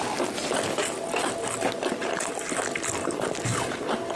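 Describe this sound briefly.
Close-miked crunching and chewing of crisp fried food, mainly Mughlai paratha. There are many small sharp crackles as pieces are torn and bitten, in irregular runs throughout.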